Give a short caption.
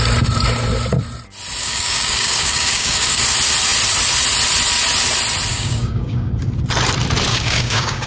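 Tap water running into a plastic paint-sprayer cup, with a few knocks.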